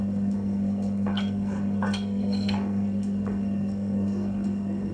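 Steel bowls clinking lightly against the metal stand and pot of a stainless pressure cooker as they are set down inside it: a handful of short knocks between about one and three and a half seconds in, over a steady low hum.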